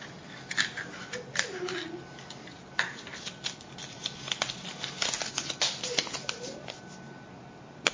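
A Kinder Surprise plastic toy capsule being opened and its folded paper leaflet pulled out and unfolded: irregular crisp clicks of plastic and crinkling of paper, thickest in the middle, with one last click near the end.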